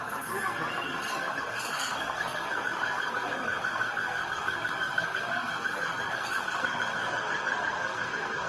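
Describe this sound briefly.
Police car siren sounding continuously, a rapidly warbling tone held steady throughout.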